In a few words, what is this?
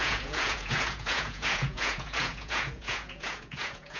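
audience clapping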